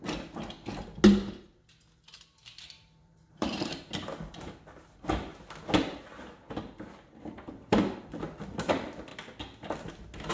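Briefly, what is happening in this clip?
Irregular plastic knocks, clicks and handling noise as a lid is pressed onto a plastic barrel and a clamping ring is fitted around its rim.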